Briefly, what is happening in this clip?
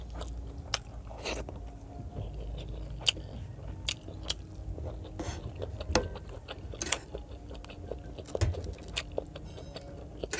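A person chewing and biting pieces of pork adobo, with frequent sharp crunches and wet clicks from the mouth over soft, steady chewing.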